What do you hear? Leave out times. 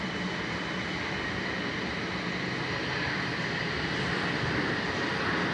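Learjet's twin jet engines at takeoff power during the takeoff roll.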